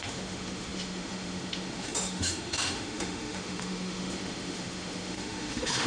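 Egg omelette deep-frying in plenty of oil in a stainless steel wok, sizzling steadily. A metal utensil clinks against the wok a few times about two and a half seconds in, and there is a longer, louder scrape near the end.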